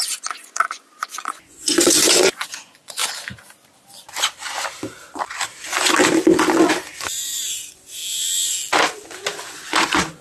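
Plastic blister pack of an electric eraser being handled, crinkling and rustling in irregular bursts, loudest about one and a half seconds in and again around five and a half seconds in. A couple of light knocks come near the end.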